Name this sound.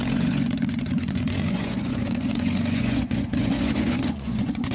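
car engine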